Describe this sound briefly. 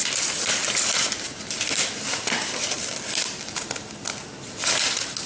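Craft pieces being handled: small mosaic pieces picked up and pressed onto a cut-out butterfly, making rustling with irregular light clicks and taps.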